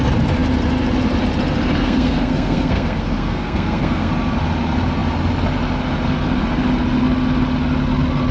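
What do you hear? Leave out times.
Backhoe loader's diesel engine running hard under load while a reversing alarm beeps over it in short, evenly spaced pips.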